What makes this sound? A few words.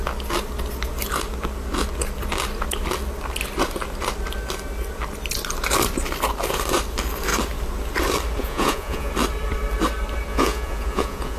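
ice eating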